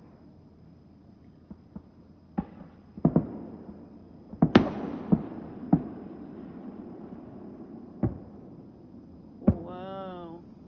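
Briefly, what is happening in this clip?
Fireworks going off: a string of booms and cracks at uneven intervals.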